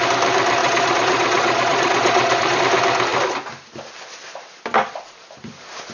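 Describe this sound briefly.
Domestic electric sewing machine running steadily, stitching through hammock fabric.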